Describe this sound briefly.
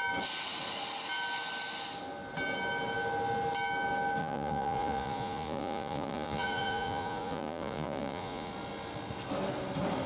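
A 2-8-2 steam locomotive standing and letting off steam.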